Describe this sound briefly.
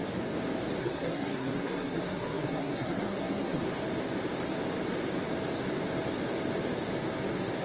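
Cabin noise inside an Embraer E195 taxiing: the steady drone of its GE CF34 turbofans at low taxi power together with the rumble of the wheels rolling over the taxiway, with a thin steady tone running through it. A few faint clicks come now and then.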